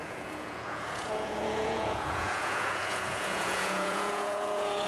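Ferrari F12berlinetta's V12 engine accelerating out of a corner as the car comes past, its pitch climbing steadily and the sound growing louder.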